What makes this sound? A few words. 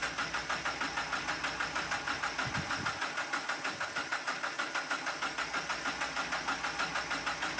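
car starter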